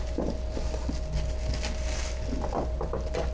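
Scattered light taps and clicks of a hand working a 3D printer's touchscreen control panel, a few near the start and a cluster a little over two and a half seconds in. Behind them runs a steady low hum with a faint steady tone.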